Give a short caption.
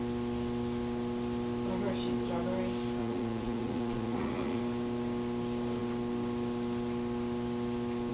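Steady electrical mains hum, a low buzz with a faint high-pitched whine above it, holding at a constant level.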